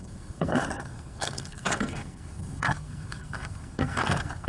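Unboxing handling sounds: a cardboard box and small plastic drone parts being lifted out and set down, giving scattered rustles, scrapes and light clicks, with a few stronger knocks about two, three and four seconds in.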